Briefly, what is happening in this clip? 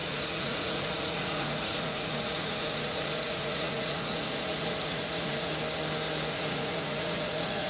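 A power saw with a cutting disc running steadily as it cuts into the steel body of a garbage truck, throwing sparks, with a high, steady whine.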